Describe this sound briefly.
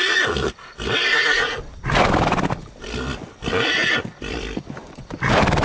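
Horse hooves clip-clopping in a long run of quick, sharp knocks, with horses neighing over them.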